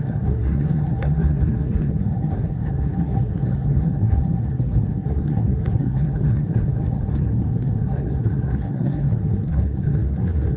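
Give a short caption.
Boeing 777 jet engines running at high power during take-off: a loud, steady low rumble with a faint steady whine above it.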